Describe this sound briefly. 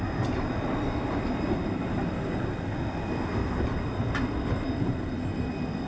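Low-floor electric tram running past on street track: a steady rumble of steel wheels on the rails with a faint high steady whine, and a few sharp clicks scattered through it.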